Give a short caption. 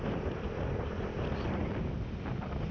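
A motorcycle riding at steady speed, its engine running under loud wind buffeting on the microphone.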